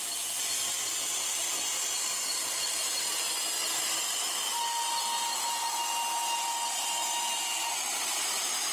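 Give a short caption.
Steam locomotive hissing steadily as it vents steam.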